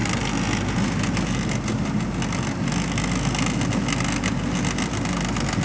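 Boat engine running steadily at idle, with a constant hiss laid over it.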